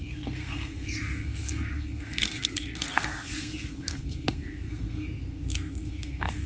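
Birds chirping and calling over a steady low rumble, with scattered sharp clicks.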